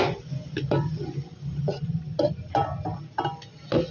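A metal slotted spatula knocking and scraping against an aluminium kadhai while the fried grated turmeric is worked in the ghee. Irregular sharp clinks with a short metallic ring, the loudest about half a second in and about three and a half seconds in.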